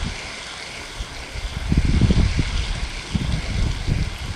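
Wind buffeting the microphone: a low rumble that swells about two seconds in and again near the end, over a steady hiss.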